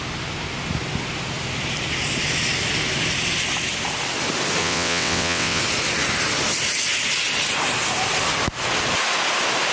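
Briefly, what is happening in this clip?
Heavy hurricane rain and gusting wind, a steady hiss that swells and eases with the gusts, with wind rumbling on the microphone.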